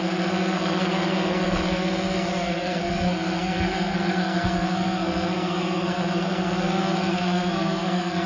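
DJI Phantom 3 Advanced quadcopter flying low, its four propellers giving a steady buzzing hum whose pitch wavers slightly as the drone shifts position.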